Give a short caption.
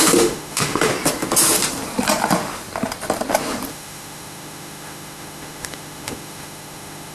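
Cardboard shipping box being opened by hand: irregular rustling, scraping and crinkling of packing tape and cardboard flaps.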